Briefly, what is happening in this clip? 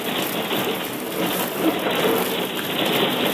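Dense crackling texture made from a recording of thawing pond ice sheets cracking and breaking over a rock, computer-processed into a granular spray of tiny clicks that sounds like rain.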